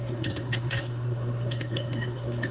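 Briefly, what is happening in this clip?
Small hex key turning the screws in the bottom module of an M5Stack Core S3, making faint, irregular light clicks and ticks of metal on metal and plastic.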